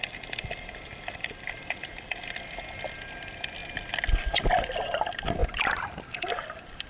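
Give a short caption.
Underwater sound picked up by a hand-held camera while snorkeling: a constant crackle of faint clicks over water noise.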